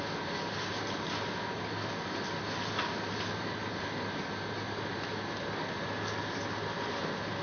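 Steady hum and hiss of supermarket refrigeration and air conditioning, with a few faint clicks and one sharp tick about two and a half seconds in.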